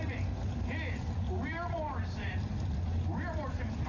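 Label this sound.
race car engine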